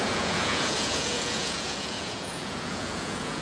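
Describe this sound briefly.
Street noise: a steady rumble of road traffic that starts abruptly.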